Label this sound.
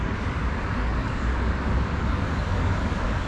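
tram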